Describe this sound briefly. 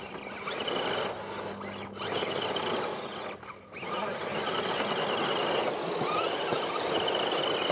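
Axial SCX10 scale crawler trucks' electric motors and gearboxes whining at high throttle, with tyres spinning and scrabbling in loose dirt.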